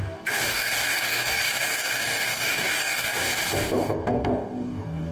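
Electric coffee grinder running steadily for about three seconds as it grinds beans, then stopping, followed by a few quick sharp knocks as the ground coffee is tapped out and into the portafilter.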